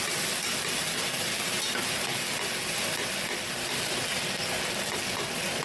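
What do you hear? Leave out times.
Onions and tomato paste sizzling steadily in a frying pan while being stirred.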